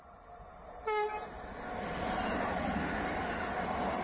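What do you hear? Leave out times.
Regional electric multiple unit passing at speed on electrified track.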